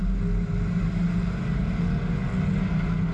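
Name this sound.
race car engine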